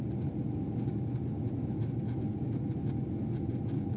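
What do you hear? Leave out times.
Airliner cabin noise while climbing after takeoff: the steady drone of the jet engines and rushing air, with a thin steady tone running through it.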